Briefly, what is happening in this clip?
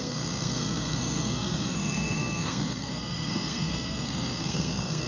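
A small liquid-circulation pump and a small ultrasonic cleaner running together: a steady mechanical hum with faint steady high tones.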